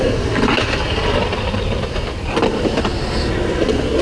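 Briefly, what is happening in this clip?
Skateboard wheels rolling on a concrete bowl, a steady rumble, with a few sharp clacks of the board.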